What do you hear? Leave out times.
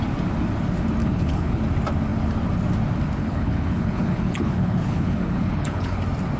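Steady low hum of a car with its engine running, heard from inside the cabin, with scattered light clicks and crackles as food is handled.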